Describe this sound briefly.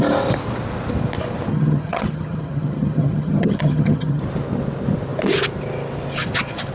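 Yamaha V-Max's V4 engine running under way, heard through a helmet-mounted camera with wind on the microphone.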